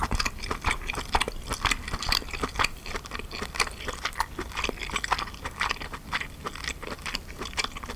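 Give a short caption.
Close-miked chewing of king crab meat coated in alfredo sauce: dense, irregular wet smacks and clicks of the mouth as the meat is chewed.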